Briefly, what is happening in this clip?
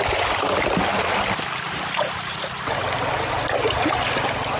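Shallow river water sloshing and rushing as a wide gold pan is swirled through it, with a few short splashes.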